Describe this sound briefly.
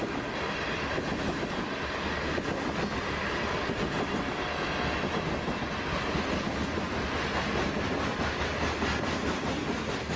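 Loaded covered grain hopper cars of a freight train rolling past, their steel wheels running on the rails with a steady, loud noise.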